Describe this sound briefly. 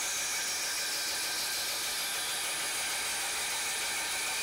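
TOTAL benchtop band saw running steadily while its blade cuts a curve through a thick block of wood.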